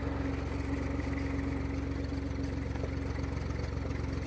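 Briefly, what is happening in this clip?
Small tractor engine running steadily while driving, pulling a trailer loaded with sand.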